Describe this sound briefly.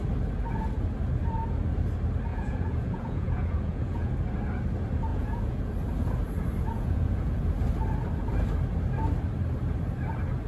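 Mercedes-Benz Citaro Facelift city bus on the move: a steady low engine and road rumble, with brief high squeaks scattered throughout.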